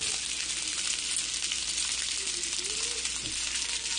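Spice-coated red snapper pieces shallow-frying in hot oil, with a steady sizzle full of small crackles and pops that starts abruptly just after the opening.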